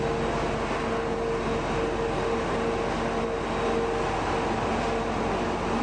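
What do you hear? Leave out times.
Large tour coach idling at the kerb, a steady running hum with a constant droning tone, mixed with muffled voices.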